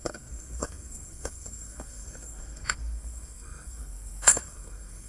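Light clicks and taps from handling an aerosol tyre-sealant can and its hose at a motorcycle's rear tyre valve, with one sharp clink about four seconds in, the loudest sound, over a steady faint hiss.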